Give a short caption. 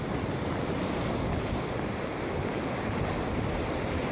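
Lake Ontario waves washing and breaking against the rocky shoreline, a steady rushing wash, with wind gusting across the microphone.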